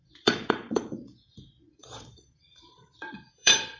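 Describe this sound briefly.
Metal trowel digging soil out of a terracotta pot, scraping and clinking against the clay in a run of irregular strikes.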